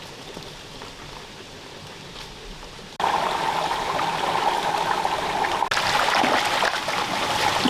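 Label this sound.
water splashing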